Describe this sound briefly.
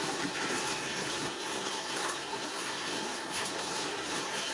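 A stream of water pouring and splashing onto a hard floor, rinsing away fish scales.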